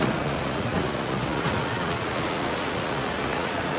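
Steady, loud wash of background noise in a busy indoor amusement park, with many distant voices blended into one din.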